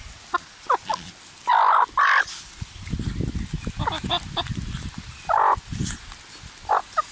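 Bresse chickens calling in short squawks and clucks, with two loud, harsh squawks about one and a half seconds in. A low rumbling noise runs under the middle stretch.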